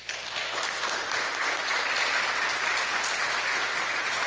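Audience applauding: a steady round of clapping.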